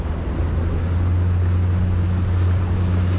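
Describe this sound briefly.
Boat motor running at steady revs, its pitch shifting abruptly up or down a few times, under steady wind and water noise.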